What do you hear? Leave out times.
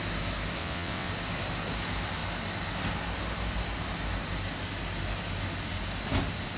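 An engine running steadily at an even speed.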